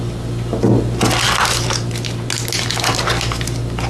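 Plastic packaging crinkling as small accessories are handled in and out of a cardboard box, with a soft knock about a second in and scattered crackles.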